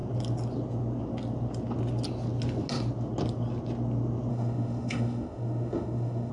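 Close-up mouth sounds of a person chewing food: soft wet squishing with small scattered clicks, and one sharp click about three seconds in. A steady low hum sits under it.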